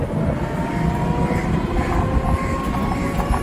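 Rickshaw riding along a street: steady low road rumble and rattling of the frame, with a thin whine slowly rising in pitch.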